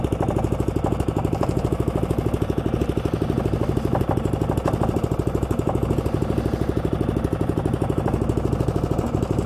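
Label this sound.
lawn mower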